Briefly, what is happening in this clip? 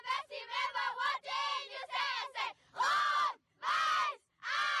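A group of children's voices shouting and chanting together, ending in three long, drawn-out shouts.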